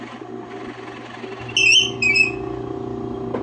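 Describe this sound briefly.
Drill press motor running steadily as a 7/8-inch bit bores through a maple block.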